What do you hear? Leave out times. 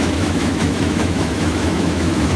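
Plastic film pre-washer tank running: a steady motor hum under a continuous wash of churning water.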